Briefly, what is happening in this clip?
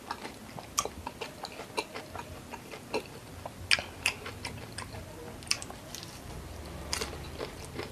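Close-up chewing and crunching of crispy battered fried mushrooms with chili sambal, with many irregular sharp mouth clicks and crunches.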